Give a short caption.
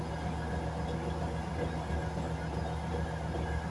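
Batara Kresna railbus running, heard from inside the passenger car: a steady low engine drone and rumble with faint steady higher tones over it.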